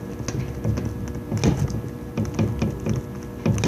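A stylus writing on a tablet: a run of quiet clicks and taps as the letters are formed, with two sharper clicks, one about one and a half seconds in and one near the end.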